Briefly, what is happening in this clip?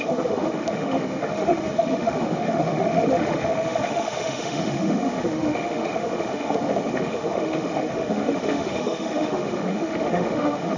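Steady gurgling, bubbling water noise picked up underwater through a dive camera's housing during a scuba dive.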